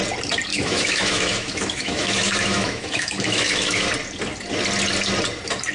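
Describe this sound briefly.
2001 Simpson Esprit 550 washing machine agitating a full load of clothes in water during the wash.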